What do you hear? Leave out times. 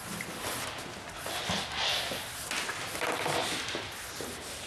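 Wide-tip ink marker drawn across cardboard in short scratchy strokes.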